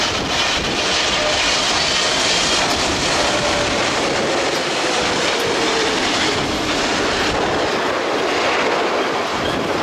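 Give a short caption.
Jet engine roar of a twin-engine widebody airliner climbing away after take-off.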